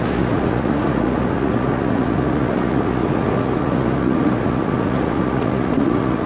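Marker pen writing on a whiteboard, a few short strokes of the felt tip over a steady background hiss.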